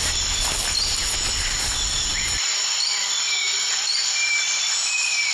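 Steady chorus of insects trilling in bushland, with short high chirps every second or so. A low rumble underneath drops away about two and a half seconds in.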